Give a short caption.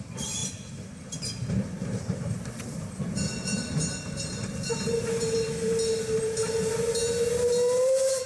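Steam tank locomotive running slowly past at close range: a low rumble and regular clicking as it goes by.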